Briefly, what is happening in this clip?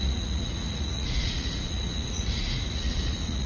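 Insects chirring in a steady high-pitched chorus.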